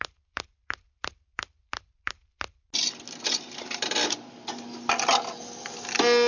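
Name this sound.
vending machine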